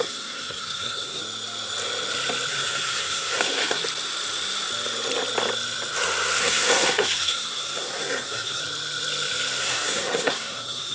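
A stream of water pouring steadily over a plastic toy garbage truck's raised bin and splashing into a puddle below, louder for a moment around the middle.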